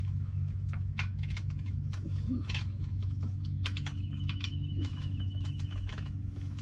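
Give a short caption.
Irregular light clicks and taps of a key being fumbled at the key lock of a Lectric XP 3.0 e-bike, over a steady low hum.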